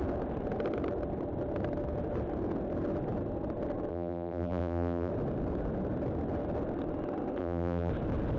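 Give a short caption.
Dirt bike engine running hard, heard from the bike itself, its pitch rising and falling with the throttle. It is loud and continuous throughout.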